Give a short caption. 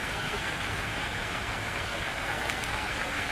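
Steady rushing outdoor noise of wind in the waterside trees and over the microphone.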